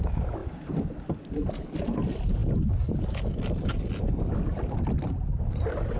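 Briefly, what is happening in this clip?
Wind buffeting the microphone and choppy water slapping against the hull of a small aluminum fishing boat, with scattered knocks and clatter as a rod is set down and a landing net is picked up.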